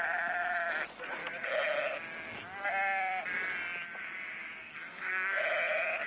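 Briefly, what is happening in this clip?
A flock of sheep bleating, many calls one after another and overlapping.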